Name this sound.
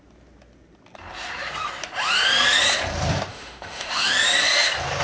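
RC car motor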